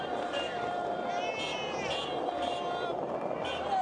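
High-pitched voices calling out in long, drawn-out tones, some rising and falling, over a steady din of street and crowd noise.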